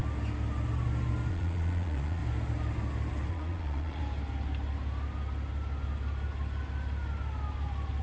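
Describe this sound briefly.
Emergency vehicle siren sounding.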